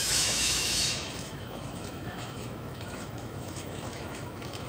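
A brief hiss for about the first second, then faint footsteps of people walking on a paved street, soft ticks at about two or three a second.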